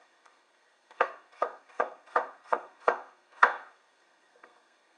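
Kitchen knife chopping a peeled potato into small dice on a wooden cutting board: seven quick strokes, a little under three a second, starting about a second in and stopping a little before the end.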